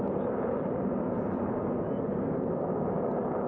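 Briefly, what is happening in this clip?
Jet engine noise from a formation fly-by of two Panavia Tornado IDS jets, each with two RB199 turbofans. The noise is loud and steady with a sweeping, phasing quality as the jets pass.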